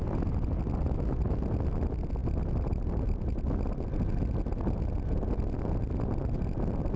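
Steady wind buffeting on the microphone of a bicycle-mounted Cycliq Fly12 camera, riding at about 24 km/h, mixed with rumbling road noise.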